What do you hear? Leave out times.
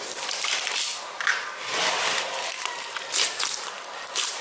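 Hands squeezing, pulling and kneading a big mass of sticky slime mixed with foam beads: wet squishing with irregular sticky pops and clicks.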